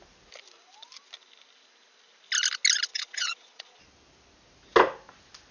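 Handling noises at a soldering bench: a few faint clicks, then a quick run of four short, high, scratchy squeaks about halfway through, and a single sharp knock about a second before the end.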